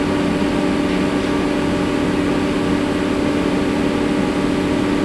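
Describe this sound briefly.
Grove GMK 165 mobile crane running: a steady engine drone with a constant hum that holds unchanged throughout.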